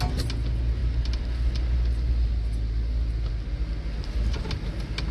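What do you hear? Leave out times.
Range Rover Classic driving off-road over a rough, wet track, heard from inside the cabin: a steady low engine drone under load, with frequent knocks and rattles from the body and loose contents as it bumps through the ruts.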